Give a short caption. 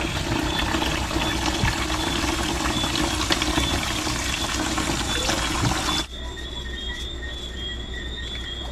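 Kitchen tap running into a bowl of lobster meat in a stainless steel sink while hands rinse the meat in the water.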